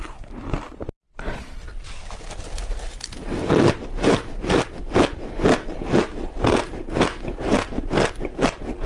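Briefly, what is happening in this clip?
Crushed ice being chewed close to a clip-on microphone.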